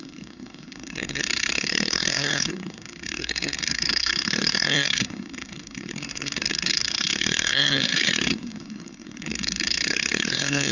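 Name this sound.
engraving graver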